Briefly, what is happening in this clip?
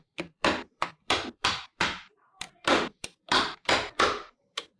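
Small magnetic balls clicking and snapping together as blocks and strips of them are laid onto a flat panel of balls.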